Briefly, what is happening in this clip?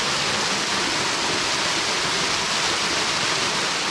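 Small waterfall spilling steadily into a shallow pool, an even, unbroken rush of falling water.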